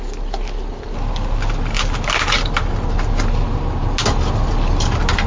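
Clear plastic food tray crinkling and clicking as scallops in their shells are pulled out of it and set into a stainless steel steamer tray, in scattered short clicks and rustles. A low steady hum sits underneath, coming up about half a second in.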